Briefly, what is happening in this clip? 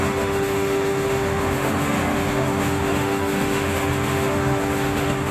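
Red chilli grinding machine running: a loud, even mechanical drone with a steady two-note hum through it, while ground chilli powder is discharged.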